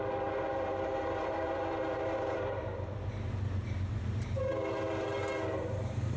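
Diesel freight locomotive's multi-note air horn sounding as the train approaches: a long blast ending about two and a half seconds in, a short blast about four and a half seconds in, then another long blast starting near the end. This is the long-short-long close of the standard grade-crossing signal. Under the horn runs a steady low rumble from the locomotive engines.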